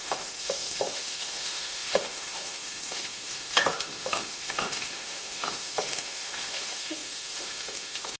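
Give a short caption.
Chopped onion sizzling in melted butter in a pan, stirred with a wooden spoon that knocks and scrapes against the pan now and then.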